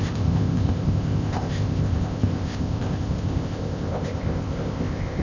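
A pen writing on paper: faint, scratchy strokes as a word is written out, over a low, steady hum.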